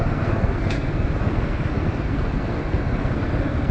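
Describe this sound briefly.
Motorcycle riding noise.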